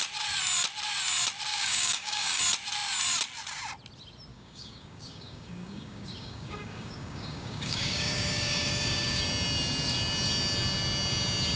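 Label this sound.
robot arm motor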